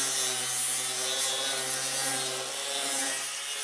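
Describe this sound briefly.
Electric angle grinder with a soft flap disc, sanding cured epoxy squeeze-out off a fibreglassed wooden hull. It makes a steady motor whine under a grinding rasp, and the pitch wavers slightly as the disc bears on the surface.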